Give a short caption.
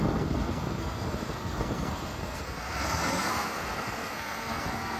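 John Deere 4430 tractor's six-cylinder turbocharged diesel engine running as the tractor is driven around.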